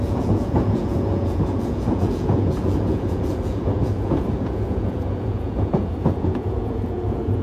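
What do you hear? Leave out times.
Yokohama Municipal Subway 3000A train running, heard from inside the passenger car: the whine of its Mitsubishi GTO-VVVF traction system over a steady rolling rumble.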